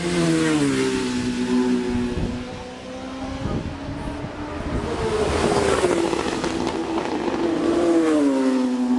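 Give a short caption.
Racing motorcycle engines at high revs, braking and downshifting into a corner, the pitch dropping in steps several times.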